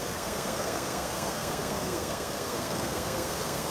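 Trevi Fountain's water cascading and splashing into its basin: a steady, dense rush of falling water. Faint voices of people can be heard behind it.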